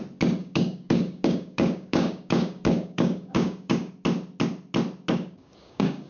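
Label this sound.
massage tool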